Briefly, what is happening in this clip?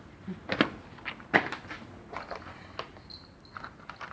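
Plastic compartment organiser box of heat-shrink tubing being handled and rummaged through: irregular light clicks and rattles of plastic.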